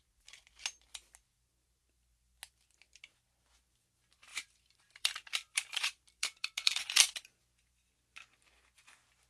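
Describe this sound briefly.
Springfield Armory 1911 pistol being handled: clusters of sharp metallic clicks and rattles, separated by quiet gaps.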